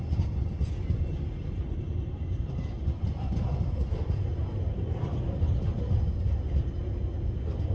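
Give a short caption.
Container wagons of a freight train rolling past close by: a steady rumble of steel wheels on rail, with occasional clicks as the wheels pass over the track.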